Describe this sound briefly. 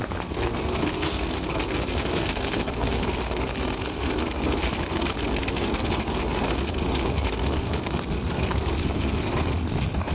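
Wind buffeting the microphone of a camera on a moving bicycle, a steady low rumble, with road noise from the ride along a tarmac lane.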